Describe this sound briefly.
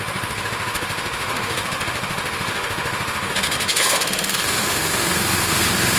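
Gasoline engine of a modified Harbor Freight portable band sawmill running steadily.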